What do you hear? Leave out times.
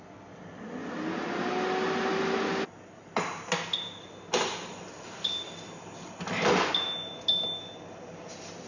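Electric multi-pressure cooker's touch control panel beeping as its buttons are pressed while the cooking time and pressure are set, several short high beeps with a few clicks and knocks between them.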